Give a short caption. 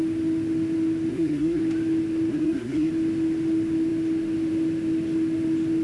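Cabin noise inside a Boeing 777-200ER taxiing: a steady drone of engines and cabin air with one strong constant hum over a low rumble.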